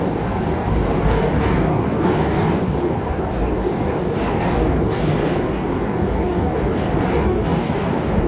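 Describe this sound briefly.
A New York City subway train of R68-series cars running along the track with a loud steady rumble and repeated clicks of the wheels over rail joints.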